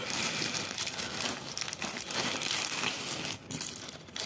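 Clear plastic wrapping crinkling and rustling as a folding knife in its wrapper is pulled out of a nylon sheath and handled, with a couple of sharper rustles near the end.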